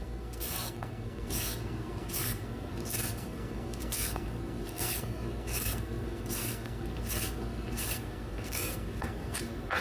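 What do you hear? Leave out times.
Chef's knife chopping carrots into rounds on a wooden cutting board.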